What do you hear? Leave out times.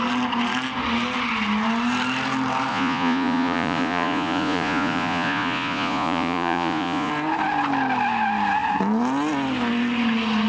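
Drift car engines revving hard, the pitch swinging up and down as the throttle is worked through the slides, with tyres squealing and skidding.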